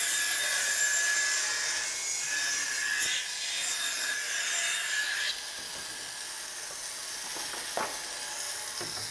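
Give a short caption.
Bandsaw cutting through a plywood sheet: the blade runs steadily with a high whine, and the cutting noise gets louder in several stretches as the blade bites into the board, easing between cuts.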